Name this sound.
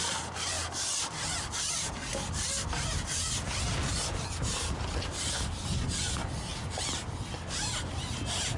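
scraping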